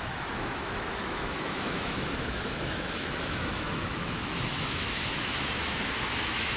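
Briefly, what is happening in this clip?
City street traffic on wet roads: a steady hiss and rumble of passing vehicles, with wind buffeting the microphone at times.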